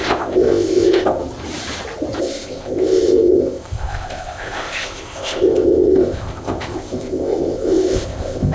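Alföldi-Körösi tumbler pigeons cooing: a series of about five low coos, each half a second to a second long, with faint clicks between them.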